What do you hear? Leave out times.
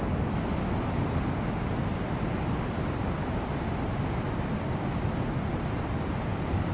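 Ocean surf at king tide: waves breaking and foam washing over the beach and rocks in a steady, unbroken wash of noise.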